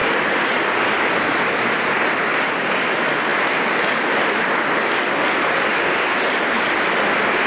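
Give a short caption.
Concert audience applauding, a steady dense clapping that holds at one level throughout.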